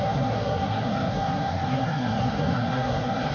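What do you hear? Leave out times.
John Deere T670i combine harvester running steadily while unloading grain through its auger: a constant machine drone with a steady high whine over it.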